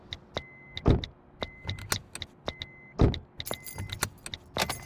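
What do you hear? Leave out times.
Rapid clicking of a smartphone's touchscreen keyboard as a text is typed.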